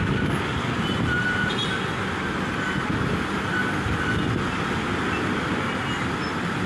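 City road traffic noise: a steady rumble of vehicle engines, with a few short, faint high tones now and then.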